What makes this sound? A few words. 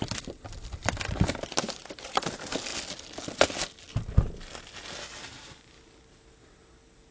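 shrink wrap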